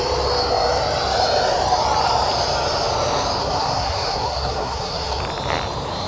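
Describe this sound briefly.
Freewing Avanti 80mm electric ducted-fan jet, fitted with its high-performance motor, whining as it makes a fast pass.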